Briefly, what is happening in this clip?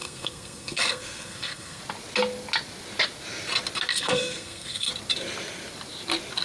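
Irregular sharp clicks and light metallic taps from micro spot welding thin titanium sheet: the welder snapping as it fires and the sheet tapping against the copper electrodes as it is positioned. Some taps leave a brief ring.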